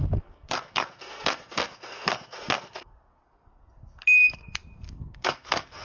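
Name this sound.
pistol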